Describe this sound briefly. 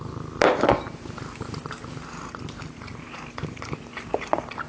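A cat eating wet pâté cat food from a ceramic bowl: a steady run of small wet clicks as it chews and licks.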